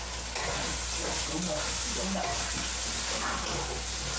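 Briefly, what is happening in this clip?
Steady sizzling hiss of food frying in a pan on the stove, with scattered soft clicks and rustles as glass noodles and vegetables are tossed by hand in a large bowl.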